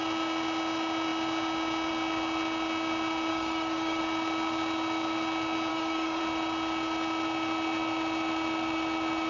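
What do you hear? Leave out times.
Electric paint-stripper heat gun running steadily: its fan motor gives a constant hum with fainter higher whining tones over the rush of hot air. It is held over a laptop's GPU chip to reflow its solder.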